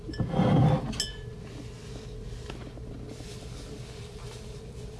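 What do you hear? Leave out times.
A large plastic drink bottle is set down hard on a wooden table with one sharp knock.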